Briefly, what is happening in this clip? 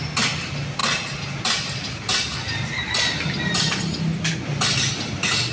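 Metal being struck again and again.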